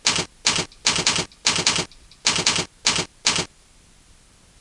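Typing keystrokes: about ten sharp clacks, some single and some in quick pairs, as an email address is typed. They stop a little past halfway.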